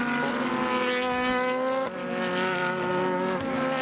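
Several Super GT race car engines running at high revs as a pack of cars goes through a corner, their notes overlapping. The engine sound changes abruptly about two seconds in.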